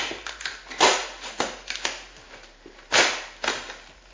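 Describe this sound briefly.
Scissors cutting through the cardboard and plastic wrap of a shipping box.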